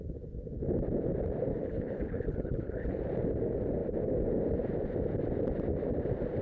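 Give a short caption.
Wind rushing over an action camera's microphone during a ride, over the dull running noise of the vehicle on the road.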